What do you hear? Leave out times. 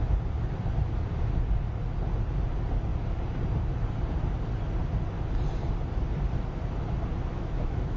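Steady low road rumble of a car driving, heard from inside the cabin.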